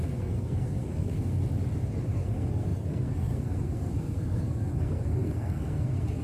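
Steady low outdoor rumble by the bay, with no distinct events.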